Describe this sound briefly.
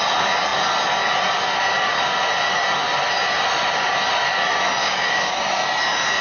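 Handheld hair dryer blowing steadily, with a thin steady whine in its rush of air, drying the decoupage glue on a wooden shelf.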